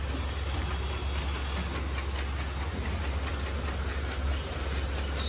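Belanger Cube car wash running: its wraparound brushes spin against the front of a car over a steady low machine hum and the hiss of water spray.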